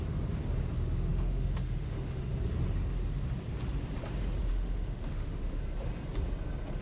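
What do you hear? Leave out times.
Wind buffeting the microphone over open sea, with the rush and slap of choppy waves around a small boat; a steady, heavy low rumble with a few faint ticks.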